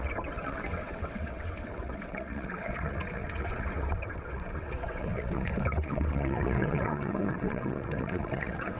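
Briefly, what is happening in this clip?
Scuba regulator breathing heard underwater through a camera housing.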